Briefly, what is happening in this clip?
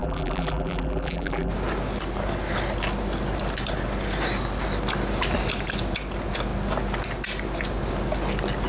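Chewing and biting of crispy breaded fried chicken by several people, with irregular crisp crunches and clicks.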